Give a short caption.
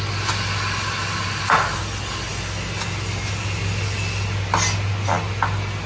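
Chef's knife dicing tomato on a wooden cutting board.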